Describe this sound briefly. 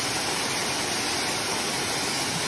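Rain-swollen stream rushing steadily over a series of small stone cascades.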